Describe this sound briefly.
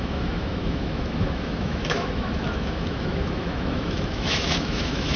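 Steady low outdoor background rumble.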